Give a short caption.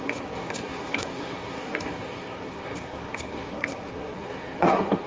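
Small clicks and squishes from a plastic squeeze bottle as alcohol is applied to a freshly wound copper voice-coil layer on a winding jig.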